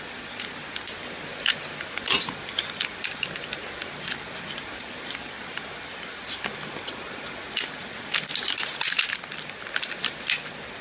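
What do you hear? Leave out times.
Small metal lock-picking tools clicking and tapping as they are picked up and worked against a hard plastic lockout padlock. The sharp clicks are scattered.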